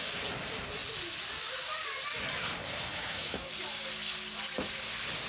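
Marinated pork tapa slices sizzling as they fry in hot oil in a wok, with a couple of sharp clicks about three and a half and five seconds in.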